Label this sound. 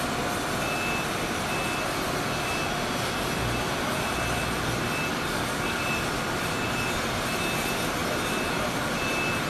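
reversing alarm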